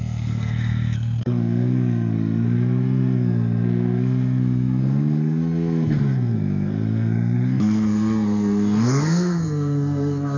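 Off-road vehicle engine running under varying throttle, its pitch rising and falling gently, with a dip in pitch just past the middle and a rise near the end. The sound changes abruptly twice, as if cut between clips.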